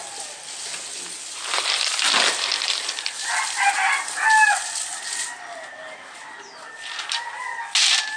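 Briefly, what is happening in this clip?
A rooster crowing repeatedly, with chickens clucking, between short, louder bursts of scraping and rustling from hands working wet sand and stones.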